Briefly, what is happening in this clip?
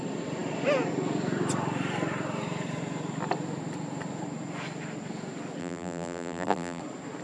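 Outdoor ambience with background voices and a steady high-pitched whine.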